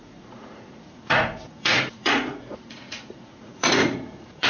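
Metal candle holder parts set down one by one on a workbench: five sharp knocks, each with a short ring.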